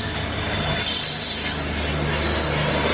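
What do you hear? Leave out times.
WDP4D diesel locomotive of an arriving express train running past close by, with a low engine rumble and steady high-pitched wheel and brake squeal as it slows into the station.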